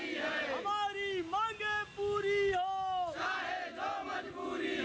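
A crowd of protesters shouting slogans together, loud short phrases following one after another.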